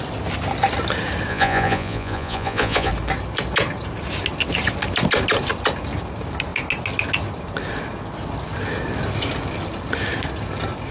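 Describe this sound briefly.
Puppies scampering on paving slabs: quick runs of sharp claw clicks and patters.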